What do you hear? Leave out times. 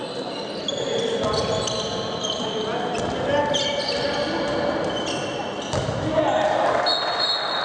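Handball match in a reverberant sports hall: the ball bouncing on the court floor, sneakers squeaking in short high bursts, and players calling out to each other.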